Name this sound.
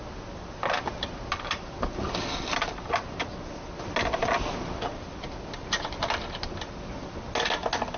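screwdriver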